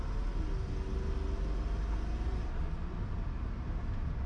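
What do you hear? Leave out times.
1978 Datsun 280Z's straight-six engine and road noise heard from inside the cabin while driving, a steady low drone.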